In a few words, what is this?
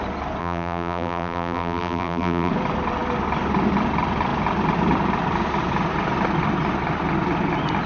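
fire engine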